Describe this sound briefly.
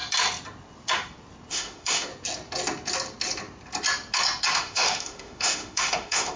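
Socket ratchet clicking in runs of strokes, with a couple of short pauses, as handlebar clamp bolts are drawn down evenly.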